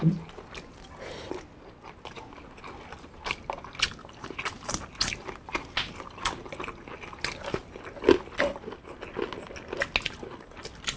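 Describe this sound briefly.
Close-up crunching and chewing of crispy deep-fried pork, chicharon bulaklak and bagnet: many sharp, irregular crunches in quick succession between wetter chewing.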